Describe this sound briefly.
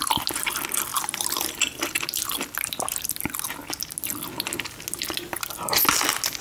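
Close-miked eating sounds: steady biting and chewing with wet mouth sounds as grilled pineapple and sauce-soaked seafood boil are eaten.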